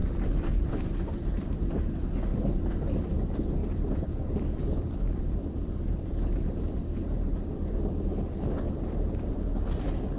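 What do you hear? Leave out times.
Cabin noise of a Kia Mohave SUV driving slowly over a rough dirt and gravel track: a steady low rumble of engine and tyres.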